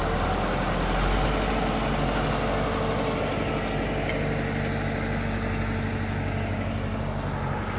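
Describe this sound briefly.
Diesel engine of a 285 farm tractor working as its front loader pushes earth.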